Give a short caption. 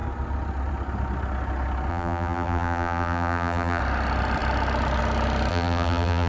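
Bobcat 853 skid steer's diesel engine running at raised throttle.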